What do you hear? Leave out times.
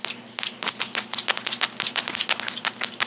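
Glass, crystal and silver beads on an elastic-cord bracelet clicking against each other as the cord is stretched over and over. This is the pre-stretching of the elastic before it is knotted.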